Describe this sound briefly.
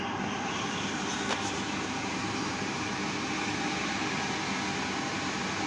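Steady mechanical hum and rumble at an even level.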